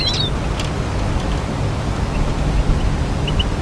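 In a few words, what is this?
finch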